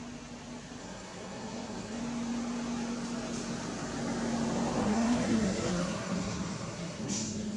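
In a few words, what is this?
engine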